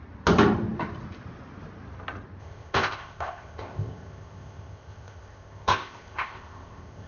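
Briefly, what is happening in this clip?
Junk and debris thrown against and into a steel roll-off dumpster.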